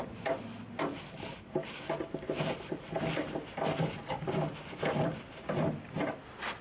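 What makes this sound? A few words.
handling noise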